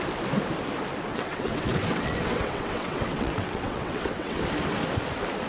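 Lake water lapping and splashing among granite boulders at the shore, a steady, dense wash with small irregular splashes, mixed with wind buffeting the microphone.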